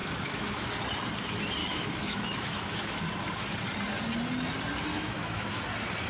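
Steady road-traffic noise, with one vehicle's engine rising in pitch about halfway through as it accelerates.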